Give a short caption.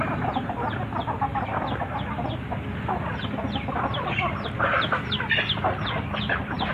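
A flock of domestic chickens, hens and roosters, clucking continuously as they feed, with a few louder calls standing out.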